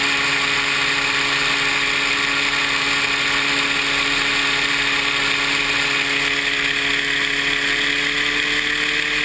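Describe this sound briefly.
Paramotor engine and propeller running at a steady throttle, a constant drone over a rushing noise.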